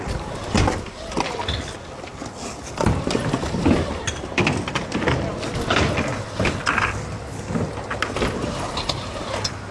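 BMX bike riding a vert ramp: tyres rolling on the ramp surface, with sharp knocks and clatter from the bike hitting the ramp, the loudest about a second in and again about three seconds in. Faint voices of onlookers underneath.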